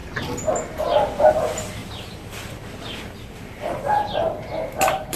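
Domestic cats meowing in two clusters of short calls, with a couple of sharp clicks near the end.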